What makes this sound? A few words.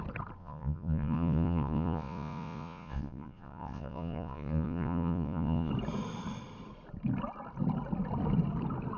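underwater water noise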